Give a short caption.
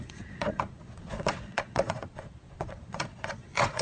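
Irregular clicks, taps and knocks of hard plastic as a Black & Decker cordless hand vacuum's plastic housing is handled and pried apart at its seams, with a few louder knocks among them.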